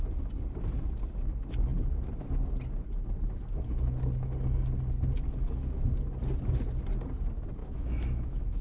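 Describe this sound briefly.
A Jeep crawling slowly over a rocky wash.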